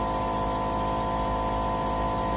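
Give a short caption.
Nebulizer running to deliver a citric-acid or saline fog through a face mask for a reflex cough test: a steady motor hum with several steady tones.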